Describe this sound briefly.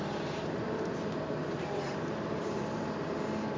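Amphibious excavator's engine running steadily, with several whining tones that waver slightly in pitch.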